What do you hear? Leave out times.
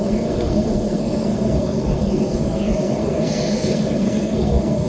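Outdoor garden ambience.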